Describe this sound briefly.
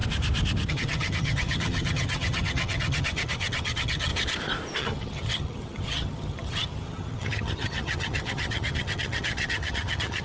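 Sandpaper wrapped around a small stick is rubbed back and forth along the carved grooves of a freshly cut green hazel thumb stick, smoothing out the knife marks.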